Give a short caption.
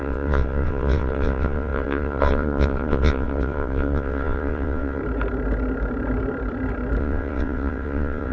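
Riding noise of a bicycle on a park path, picked up by a camera carried on the ride.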